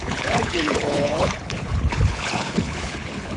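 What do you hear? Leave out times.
Lake water splashing and sloshing around a fishing kayak as a swimmer in a drysuit heaves it over onto its side.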